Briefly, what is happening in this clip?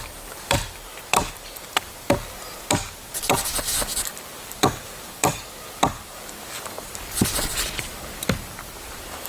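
Hatchet chopping into a thin standing tree trunk.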